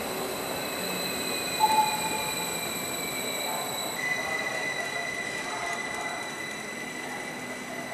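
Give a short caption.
Stadler KISS double-deck electric multiple unit running along the platform track, a steady rumble under several thin high-pitched whines and wheel squeal, one of them gliding down in pitch.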